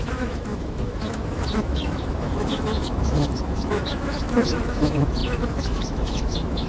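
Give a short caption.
Flies buzzing around and landing, with a scatter of quick, high chirps throughout and a few louder passes.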